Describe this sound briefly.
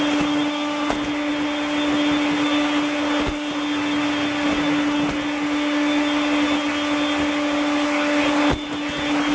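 Makita CL108FD 10.8 V cordless stick vacuum running steadily with a constant motor hum and rushing air as its floor head sucks up scattered debris from a wooden floor, with a few brief clicks.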